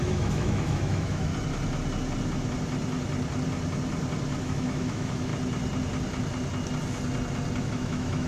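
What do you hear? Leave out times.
MAN diesel engine of an Alexander Dennis Enviro 300 bus, heard from inside the passenger saloon, with the rattle the engine is known for.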